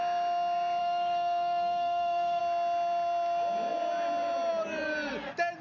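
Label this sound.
commentator voice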